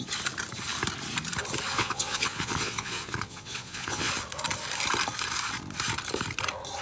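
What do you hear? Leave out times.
Hands mixing raw buffalo meat with masala in a metal pot: wet squishing and crinkling, with many small irregular clicks throughout.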